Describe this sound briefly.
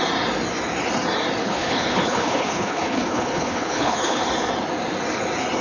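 Handheld gas torch burning with a steady hiss as its flame is played around an aluminium crankcase half, heating the bearing bore so it expands and lets go of the crankshaft bearing.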